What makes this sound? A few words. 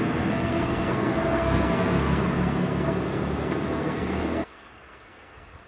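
railbus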